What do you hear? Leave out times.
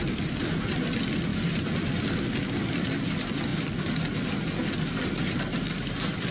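Hailstorm: a steady, dense din of hailstones and rain coming down and striking, with countless small sharp hits in it.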